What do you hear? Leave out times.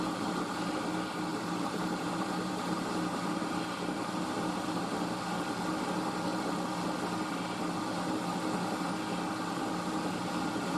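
Milling machine running, its 6 mm high-speed-steel end mill cutting a slot through thin-walled steel box section: a steady, unbroken machine hum.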